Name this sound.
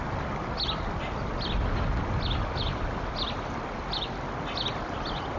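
songbird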